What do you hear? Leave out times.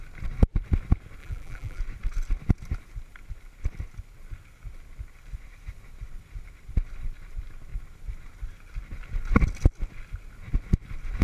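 Mountain bike riding over a dirt singletrack, heard from a camera on the rider: a steady low rumble of tyres and wind on the microphone.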